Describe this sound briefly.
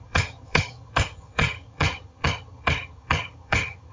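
A tool striking wood: a few scattered knocks.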